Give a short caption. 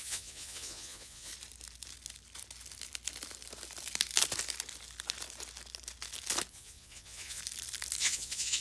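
Green plastic bubble wrap being pulled and peeled off a small diecast car: irregular crinkling and tearing of plastic.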